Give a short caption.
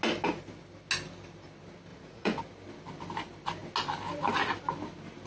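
Steel spoon clinking and scraping against a paniyaram pan as small cakes are lifted out of its cups: a series of sharp clinks.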